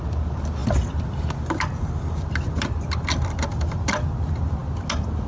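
Scattered sharp plastic clicks and taps, about a dozen at irregular intervals, as a fuel can spout is handled and the filler cap is put back on a small engine's plastic fuel tank. A low steady rumble runs underneath.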